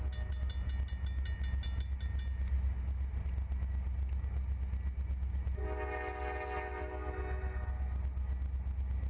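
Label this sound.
train horn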